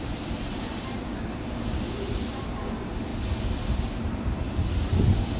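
Steady rumble of railway noise on a train station platform, growing louder with low thumps near the end.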